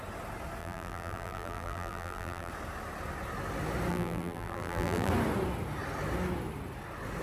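Scania 660 S truck's V8 diesel engine running just after start-up, idling, then revved up and down in two bursts in the second half.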